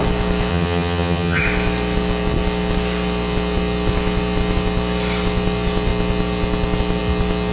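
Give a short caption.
Electrical mains hum in the audio feed: a steady buzz made of a stack of tones that cuts in and out irregularly, jumping between loud and quieter in choppy blocks.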